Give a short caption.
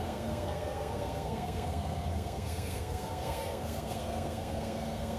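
Cabin running noise of an SMRT Kawasaki C151 metro train under way: a steady rumble of wheels on rail, with a motor whine that wavers and slides in pitch.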